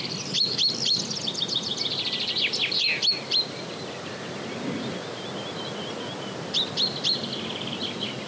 very calm place. actually the sound level was about 32-35 dB in the evening. now it is a little bit noisier, distant traffic and planes from Bilunda airport...
Danmark, 3 April 2022, 08:10